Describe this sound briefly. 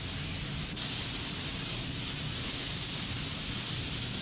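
Gravity-feed paint spray gun spraying paint, a steady hiss of compressed air.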